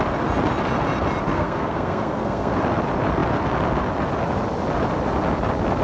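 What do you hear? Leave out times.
Steady noise of a slow line of cars and pickup trucks driving past on a wet road, with wind buffeting the microphone.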